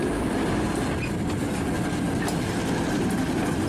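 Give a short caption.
Alco RS-1 diesel-electric locomotive and its train rolling past, the engine running and the wheels clicking over rail joints, with a thin steady high whine; the sound slowly fades as the train moves away.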